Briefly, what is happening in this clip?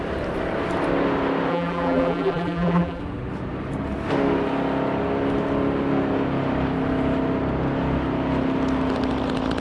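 Chainsaw running in a tree.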